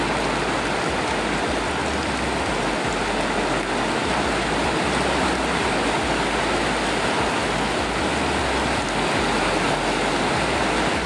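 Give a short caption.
Heavy rain pouring down, with a stream of roof runoff splashing into a brim-full plastic water barrel.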